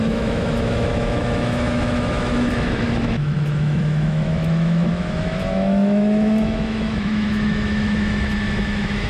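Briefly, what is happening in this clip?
BMW S1000RR's inline-four engine heard from onboard at track speed, its pitch rising and falling through the corners.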